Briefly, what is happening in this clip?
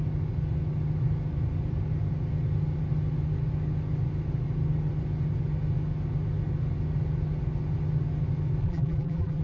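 Inside a Northern Ireland Railways Class 4000 (C4K) diesel multiple unit running at speed: the steady rumble of the train's diesel engine and its wheels on the track, with a constant low drone and no change in pace.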